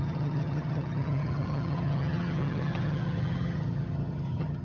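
Motorcycle engine running steadily at low revs; about halfway through its pitch steps up a little and holds there.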